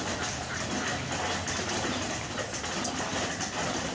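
Steady rushing background noise with fine crackling clicks throughout.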